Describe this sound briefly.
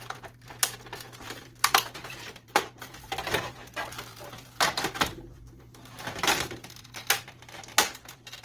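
Plastic snap-fit tabs clicking and the plastic top cover of a Canon Pixma MG6220 printer clattering as it is unclipped and worked loose by hand: irregular sharp clicks and knocks.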